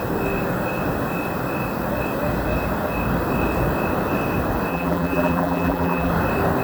Soundscapes > Urban
Nightsounds NKC
A very short soundscape recorded on a Samsung Galaxy of the sounds at night in an African city. Prominent birdsong, a water pump whirring and passing traffic.